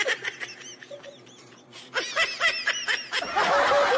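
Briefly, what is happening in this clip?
A man laughing uncontrollably as he is tickled, in rapid high-pitched bursts, with a woman's laughter joining in.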